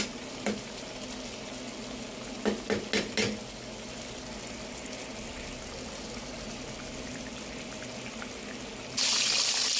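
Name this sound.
frying fish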